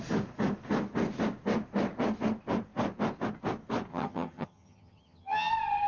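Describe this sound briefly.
Somerset & Dorset Joint Railway 7F 2-8-0 steam locomotive No. 53809 starting away.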